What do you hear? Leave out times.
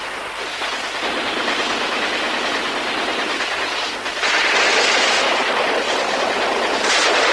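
Battle sound.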